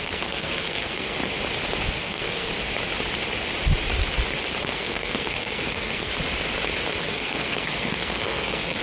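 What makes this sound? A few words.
rain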